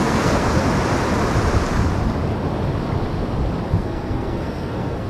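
Ocean surf washing against the rocks of a jetty, with wind buffeting the microphone; the higher hiss eases about one and a half seconds in.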